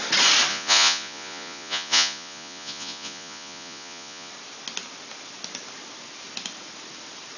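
A USB flash drive being pushed back into a computer's port: a brief scrape and a sharp click about half a second in. It is followed by a run of computer mouse clicks, mostly quick double-clicks, while opening folders in Windows.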